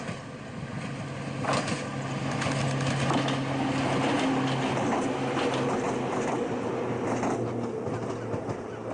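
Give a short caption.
Ohmi Railway 100-series electric train (set 101F) approaching and running past, its wheels clacking over the rail joints under a steady hum.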